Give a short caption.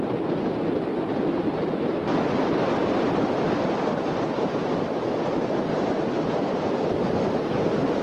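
Wind blowing across the camcorder microphone.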